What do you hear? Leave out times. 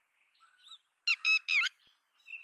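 Red-wattled lapwing calling.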